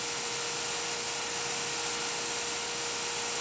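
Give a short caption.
GMP SG-1000/400 hydraulic surface grinder running: its wheel spindle and hydraulic pump motors give a steady hiss with a constant whine while the table traverses under hydraulic feed.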